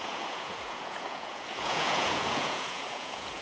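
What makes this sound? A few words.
surf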